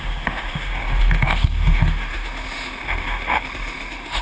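Dirt bike engine running low as the bike rolls slowly over a rocky trail, with several sharp knocks and rattles from the bike.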